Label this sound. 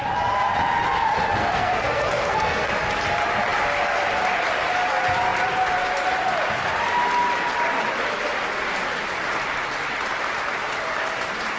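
applause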